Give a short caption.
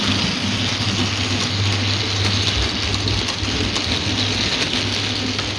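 OO gauge model goods train running past, its wheels rattling over the track in a steady, rain-like clatter with a low hum underneath. The sound eases off gradually as the wagons and brake van go by.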